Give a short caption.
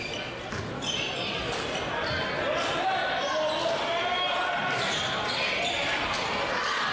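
A basketball bouncing on a hardwood gym floor during play, with players' and spectators' voices echoing in the large hall.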